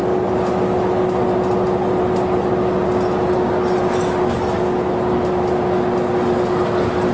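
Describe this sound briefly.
Cabin noise of a city bus cruising on an expressway: a steady mix of engine and road noise with a constant hum tone running underneath. A few short clicks or rattles stand out here and there.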